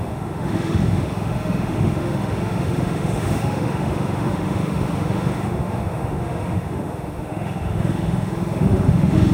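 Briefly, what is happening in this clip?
Motorcycle engine running steadily while riding, heard from a camera on the bike with road and wind rumble.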